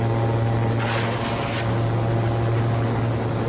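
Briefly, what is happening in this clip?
Gyroplane's engine and pusher propeller running at take-off power through the take-off run, lift-off and climb-out: a loud, steady drone with a strong low hum. Brief rushes of wind noise across the microphone come and go throughout.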